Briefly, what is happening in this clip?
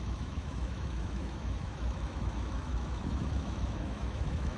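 Cars passing on a road below, a steady wash of tyre and engine noise that swells and fades as vehicles go by.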